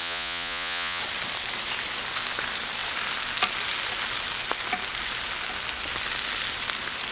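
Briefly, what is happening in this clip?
Pork dorae-chang (mesentery) sizzling as it fries on a hot plate.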